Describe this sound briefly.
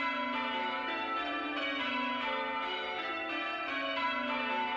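Church tower bells rung in changes: a full peal, each sequence stepping down in pitch bell by bell and repeating over and over, loud and steady.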